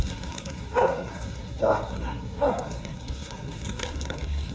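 An animal giving three short, pitched cries about a second apart, with a single click near the end.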